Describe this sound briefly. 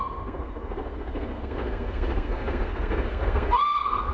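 Steam locomotive, the LNER K4 'The Great Marquess', sounds three short whistle blasts as it comes through a tunnel; the last blast is the loudest.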